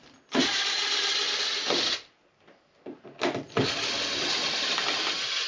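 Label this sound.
power drill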